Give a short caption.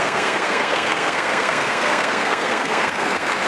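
Audience applauding steadily.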